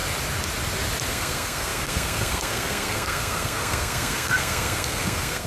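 Wind buffeting the microphone, heard as a low rumble, over a steady hiss of small waves breaking on a sandy beach.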